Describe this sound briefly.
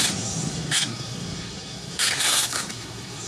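Metal shovel blade scraping across concrete paving stones while scooping up dirt and dead leaves.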